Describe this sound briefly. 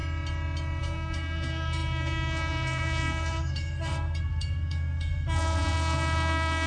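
A train horn blowing in long, sustained blasts.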